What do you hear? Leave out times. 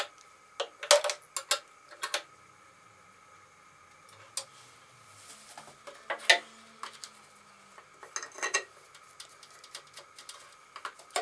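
Hand tools clicking, clinking and tapping against the metal parts of a vintage Vespa during assembly.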